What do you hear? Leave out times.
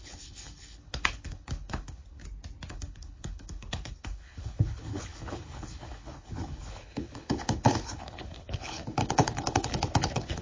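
Fingers and nails tapping and scratching fast on a fluffy shag rug, a rapid run of light taps.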